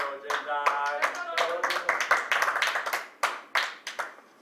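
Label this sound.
clapping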